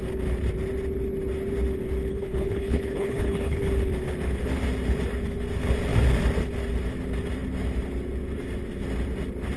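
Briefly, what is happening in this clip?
Vehicle driving along a sandy dirt track: a steady engine hum over the low rumble of tyres and body on the rough surface.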